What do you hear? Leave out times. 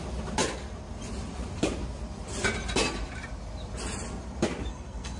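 Batting-cage knocks: about six sharp cracks of baseballs being struck, launched and hitting the netting.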